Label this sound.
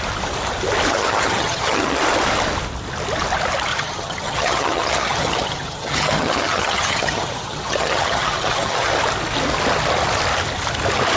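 rowing oars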